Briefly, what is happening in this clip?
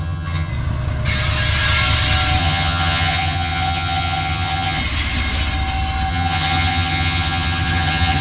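GEU40 diesel-electric locomotive running past at close range, its engine giving a deep steady rumble as it hauls a dead ZCUP30 locomotive and wagons.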